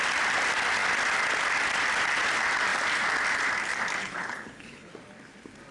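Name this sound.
applause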